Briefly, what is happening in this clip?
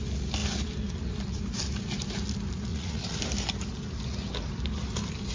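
Cattle walking and grazing in dry corn stalks: scattered crackling and rustling of the stalks under hooves and mouths, over a steady low rumble.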